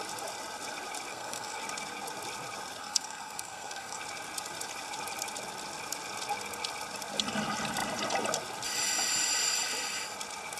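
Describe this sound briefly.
Scuba diver breathing through a regulator underwater, heard over a steady underwater wash.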